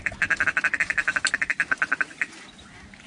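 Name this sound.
duck call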